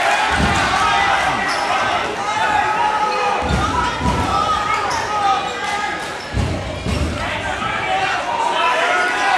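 A basketball dribbled on a hardwood gym court, a handful of separate low thuds, under the constant chatter of a crowd of spectators.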